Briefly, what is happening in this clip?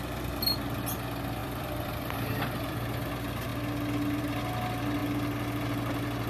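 Diesel engines of two farm tractors and a hydraulic excavator running steadily at idle, with an even low drone and a few faint ticks.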